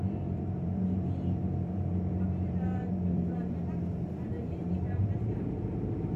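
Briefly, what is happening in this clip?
Steady low engine drone and road noise inside a moving road vehicle.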